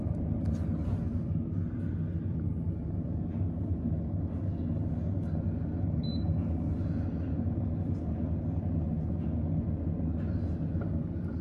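CalmDo air fryer oven running with chips in its drum basket: a steady, even low hum from its fan and motor.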